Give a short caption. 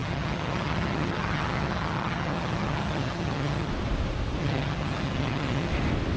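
John Deere 7720 Titan II combine running steadily while harvesting corn, its turbocharged six-cylinder diesel giving a low hum under a heavy rush of wind on the microphone.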